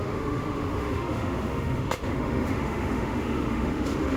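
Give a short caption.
Automatic rotary gas-fired flatbread oven running: a steady mechanical rumble.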